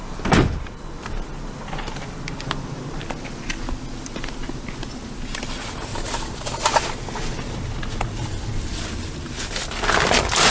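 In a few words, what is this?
van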